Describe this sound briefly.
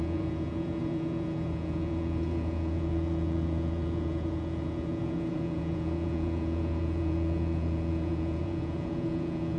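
Boeing 737-900ER's CFM56-7B26 turbofan engines running steadily in the climb, heard inside the cabin over the wing: a constant drone with a strong low hum and several steady tones.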